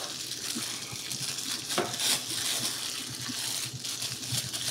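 Clear plastic bag crinkling faintly as hands handle and open it around a bundle of charger cables, with a few louder crackles about two seconds in.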